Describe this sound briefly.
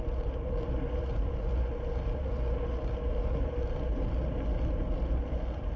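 Wind rush and road rumble of a road bike riding at speed, picked up by a camera mounted on the bike.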